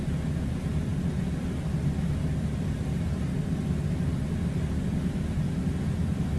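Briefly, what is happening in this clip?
Steady, loud low-pitched rumble with a faint hum in it, never changing.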